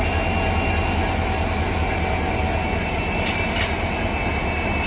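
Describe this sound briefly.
Standing WDG-4 diesel and WAG-9 electric locomotives running steadily with a low rumble.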